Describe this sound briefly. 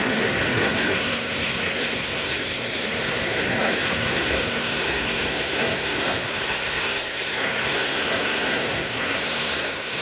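Freight train of covered hopper wagons rolling past close by.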